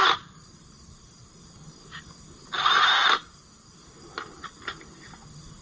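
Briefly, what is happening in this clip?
Handheld electric power tool running in several bursts as it cleans up a part.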